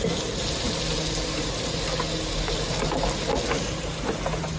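Tomatoes and spices frying and sizzling in a steel cooking pot, with a few light clicks a little after the midpoint.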